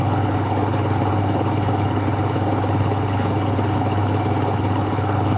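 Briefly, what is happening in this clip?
Film projector running, a loud, steady mechanical drone with a strong low hum.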